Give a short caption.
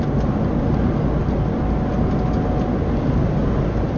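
Lorry cab interior on the motorway: steady engine drone and road rumble at cruising speed, with a faint steady tone above it.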